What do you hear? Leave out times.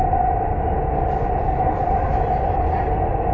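Dubai Metro train running between stations, heard inside the carriage: a steady low rumble with a constant whine over it.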